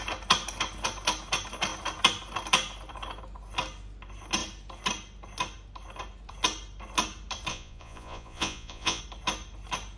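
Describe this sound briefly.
A metal nut spun by hand down the threaded copper stud of a distribution transformer's low-voltage bushing.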